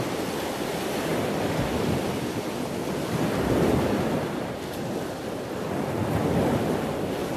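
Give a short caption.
Ocean waves breaking on a shore.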